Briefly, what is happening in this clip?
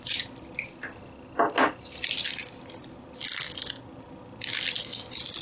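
Small clear plastic parts bag crinkling in the hands in several short bursts.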